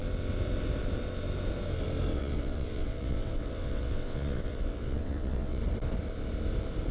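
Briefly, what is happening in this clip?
Honda NC750X parallel-twin engine running at a steady cruise, with wind and road noise from riding.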